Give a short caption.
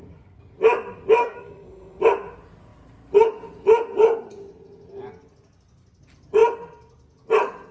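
A dog barking: about a dozen short, sharp barks, some in quick pairs.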